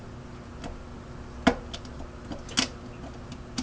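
Multimeter probe tips clicking against the metal terminals of a kettle's thermal cutoff switch: about four sharp clicks roughly a second apart, the loudest a little under two seconds in, as the probes are pressed on to find contact through corrosion.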